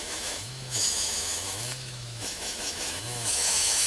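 Electric nail drill with a sanding band working over a natural nail, faint. A low motor hum swells and fades in short spells, with patches of fine hiss as the band runs over the nail.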